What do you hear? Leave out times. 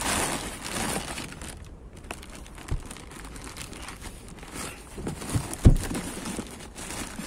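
Plastic mailer bag crinkling and tearing in irregular bursts as it is pulled off a cardboard box, with a couple of dull knocks.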